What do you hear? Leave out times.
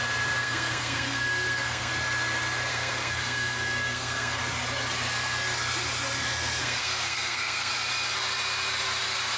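Hand-held hair dryer blowing steadily: a loud rush of air over a low motor hum with a faint high whine.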